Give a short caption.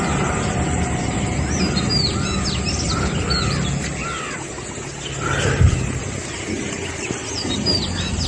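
Birds chirping and calling in short repeated notes over a steady low hum of outdoor background noise.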